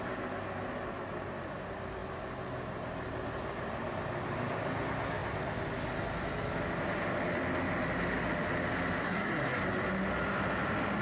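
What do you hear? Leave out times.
Diesel engine of a heavy fire truck pulling away and driving past, towing a trailer-mounted large fan.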